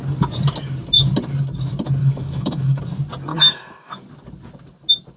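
Suspension seat of a John Deere 5075E tractor being bounced on, giving short high squeaks and small knocks. Its spring and shock have just been sprayed with Fluid Film, and only a little squeak is left. A steady low hum underneath fades away about three and a half seconds in.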